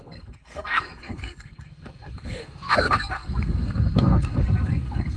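A woman's loud shrieks and shouts, strongest about two and a half seconds in. From then on a heavy low rumble of wind buffets the moving phone's microphone.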